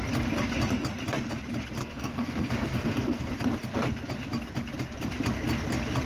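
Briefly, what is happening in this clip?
Heavy crushing-plant machinery at a jaw crusher running steadily with a low engine-like drone, with a few sharp knocks now and then.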